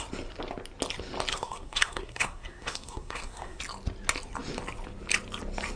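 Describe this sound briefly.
Close-miked sounds of a person eating chicken curry and rice by hand: wet chewing and biting into chicken, heard as a quick, irregular run of small clicks and smacks, with squishing of curry-soaked rice in the fingers.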